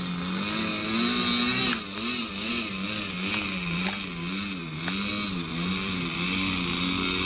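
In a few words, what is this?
model airplane engine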